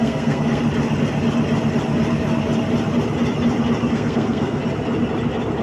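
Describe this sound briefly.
Diesel-electric locomotive passing slowly at close range.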